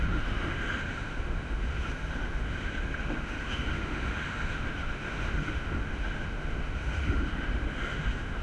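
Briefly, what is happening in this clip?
Water sloshing and lapping around a kayak paddled on open water, over a steady hiss and a low wind rumble on the microphone.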